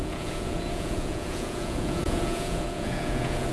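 Fishing boat's motor running steadily at cruising speed, about 25 mph, with wind buffeting the microphone and water rushing past the hull. About two and a half seconds in, a low tone in the engine drone grows stronger.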